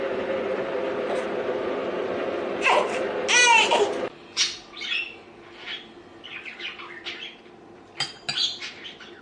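A bird calling, a quick run of chirps about three and a half seconds in, over a steady hum that stops abruptly a little later; after that, scattered light clinks and short chirps.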